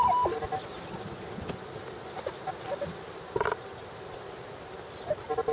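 Metal detector sounding short signal tones over freshly dug ground: a run of beeps at the start, a single louder tone about three seconds in, and more beeps near the end.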